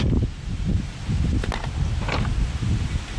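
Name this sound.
cordless drill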